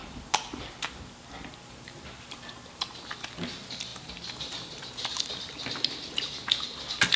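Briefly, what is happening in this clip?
Two people quietly chewing and biting into crispy fried chicken wings, with irregular wet mouth clicks and small crunches.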